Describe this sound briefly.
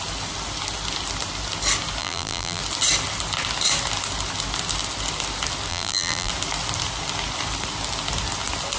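Fried rice with meat sizzling in a hot wok while a utensil stirs and scrapes it round the pan, a steady hiss throughout.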